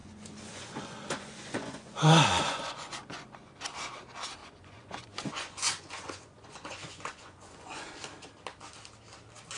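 Hands handling a life raft's webbing straps, buckles and plastic hose fitting: scattered rustles and small clicks, with one brief loud rush of noise about two seconds in. A faint low hum runs underneath.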